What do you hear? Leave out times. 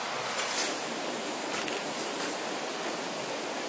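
Steady rush of flowing water.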